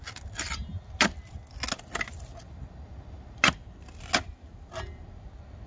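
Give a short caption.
Clamshell post-hole digger's steel blades jabbing into the ground, about ten sharp metallic clinks and knocks at uneven intervals. The blades are striking old concrete packed around the previous mailbox post.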